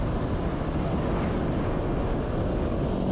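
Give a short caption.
Steady wind rush and road noise while riding a motor scooter, heard from the handlebars.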